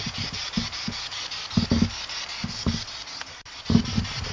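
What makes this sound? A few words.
footsteps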